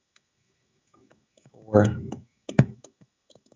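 A few sharp clicks of a stylus tapping on a tablet screen during handwriting, mostly in the second half, with one spoken word about two seconds in.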